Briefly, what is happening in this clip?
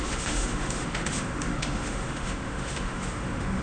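Tarot cards being dealt off a deck and laid onto a glass tabletop.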